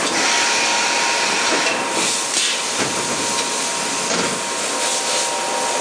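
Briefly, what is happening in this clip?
Matsuura MAM-600HF-PC-2 CNC horizontal machining center running under power: a steady hiss and hum with a constant tone.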